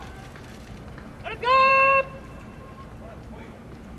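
One loud, drawn-out shout from a person's voice, held at a steady pitch for about half a second roughly one and a half seconds in, over a low steady background hum.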